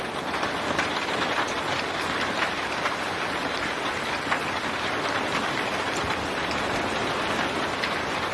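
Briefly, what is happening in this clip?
Steady rain falling on window glass.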